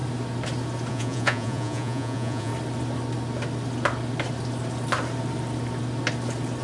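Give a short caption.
Chicken thighs being stirred in a plastic mixing bowl to coat them in green enchilada sauce: scattered light knocks and clicks over a steady low hum.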